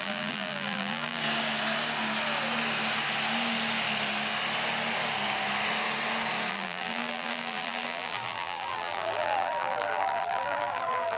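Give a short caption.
Turbocharged diesel engine of a John Deere pro stock pulling tractor held at high revs while staging, with a whine climbing steadily.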